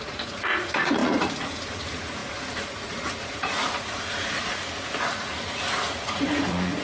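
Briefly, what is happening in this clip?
A wooden spatula stirring a thick potato, cabbage and fish-head curry in a karahi, scraping and knocking against the pan over a steady sizzle.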